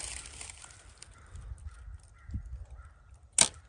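Bear Archery Royale compound bow shot about three and a half seconds in: one sharp snap as the string is released. A fainter knock follows about half a second later as the arrow strikes the target.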